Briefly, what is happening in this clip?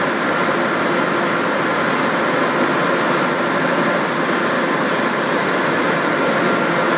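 Steady, loud drone of machinery on an industrial french-fry processing line with a continuous fryer and mesh conveyor, with several constant humming tones over even noise.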